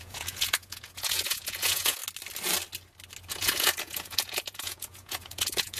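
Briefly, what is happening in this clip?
A 1994 Classic Images football card pack's foil-lined wrapper being torn open and crinkled in the hands, a long run of sharp crackles and tears.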